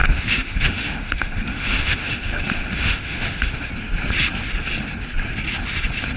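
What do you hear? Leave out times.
Walking sounds picked up by a body-worn camera: a steady rush of wind and rubbing on the microphone, with many small irregular crunches and rustles of footsteps and brushing through leaves, brush and snow.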